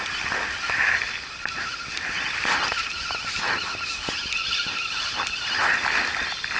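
Spinning reel being cranked steadily, with a faint thin whine from its gearing, while reeling in a small hooked perch. There is a sharp click about one and a half seconds in and a brief rushing noise near the end.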